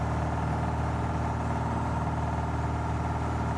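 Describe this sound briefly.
Steady drone of a single-engine light aircraft's engine and propeller heard inside the cabin in cruising flight, its tone shifting a few times.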